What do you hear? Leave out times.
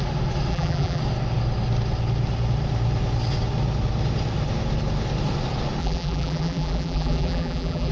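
Heavy truck's diesel engine running steadily, a deep drone heard from inside the cab as the truck rolls slowly.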